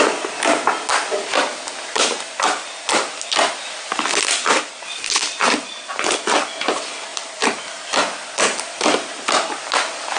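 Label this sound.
slime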